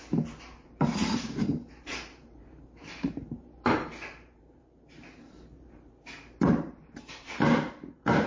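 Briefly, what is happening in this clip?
Chef's knife chopping peeled cassava root on a wooden cutting board: about ten irregular chops with pauses between.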